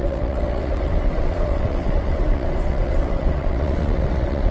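ST44 (M62-type) diesel locomotive running as it moves off, a steady low rumble from its two-stroke V12 diesel, with a faint steady whine that fades.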